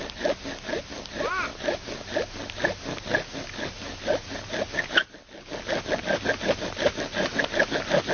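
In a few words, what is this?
bow drill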